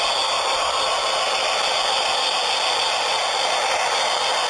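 HO-scale model 2-10-4 Texas steam locomotive and its train running along the track: a steady running noise of small wheels on rail and the locomotive's motor.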